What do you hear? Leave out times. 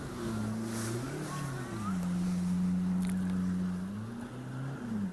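Jet ski engine running under load while towing a banana boat, its pitch rising and falling with the throttle, over the steady rush of the wake.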